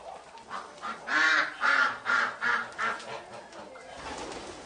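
White domestic geese honking: a quick run of about five loud honks, starting a little over half a second in, followed by a quieter stretch.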